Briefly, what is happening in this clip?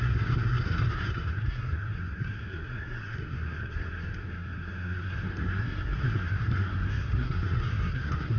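Off-road vehicle's engine running steadily while riding through snow, heard from the seat with wind on the microphone.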